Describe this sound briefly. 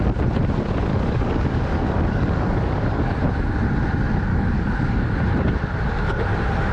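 Steady wind buffeting on the microphone of a camera riding along on a racing bicycle at speed, with road and tyre noise underneath.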